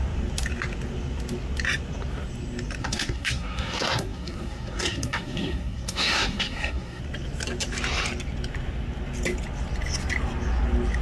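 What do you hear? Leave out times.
Irregular small clicks, taps and scrapes of tweezers and fingers handling the plastic shell and small parts of an opened DJI Mini 2 drone, with a few louder scrapes scattered through, over a faint low hum.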